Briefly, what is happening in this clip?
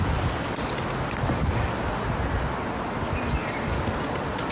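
A handful of light, sharp clicks from pruning shears being worked on a kukui stem, over a steady outdoor background hiss.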